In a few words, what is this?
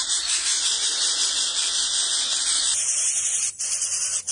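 insects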